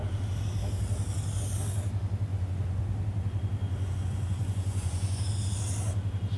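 Marker pen squeaking and scratching across a whiteboard in two long strokes, drawing a circle, over a steady low hum.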